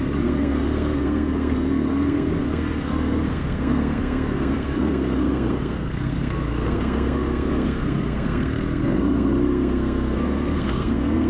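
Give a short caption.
KTM enduro dirt bike's engine running under load, its revs rising and falling as the throttle is worked.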